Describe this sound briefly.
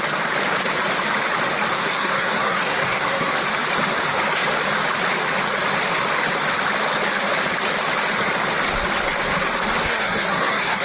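Small rocky stream rushing over little cascades, a steady even flow of water, with a few light knocks now and then.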